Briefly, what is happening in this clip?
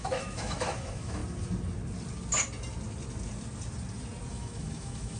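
Metal pans and utensils clinking now and then while oyakodon is cooked, over a steady low hum.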